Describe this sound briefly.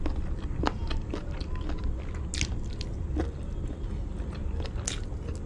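Close-miked chewing and biting of someone eating chicken drumstick and rice with palava sauce by hand: irregular wet smacks and sharp mouth clicks.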